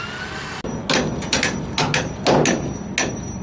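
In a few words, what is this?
metal knocks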